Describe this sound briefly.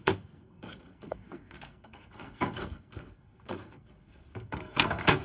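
Cardboard window box and clear plastic insert of a Pop! vinyl figure set being handled as the figures are packed back in.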